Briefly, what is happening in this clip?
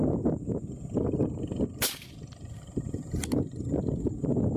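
Wind buffeting the microphone, an irregular low rumble.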